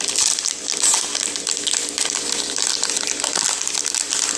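Trading-card rack pack wrapper crinkling and crackling irregularly as it is handled and the cards are worked out of it.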